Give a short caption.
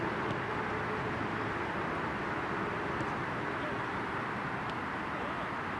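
Loud, steady outdoor noise with no clear pitch, the kind of wash that traffic or wind leaves on a field recording.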